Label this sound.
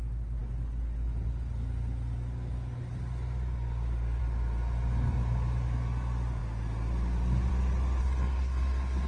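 wheel loader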